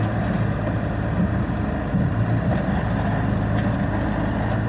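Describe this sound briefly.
Bobcat skid-steer loader's diesel engine running steadily.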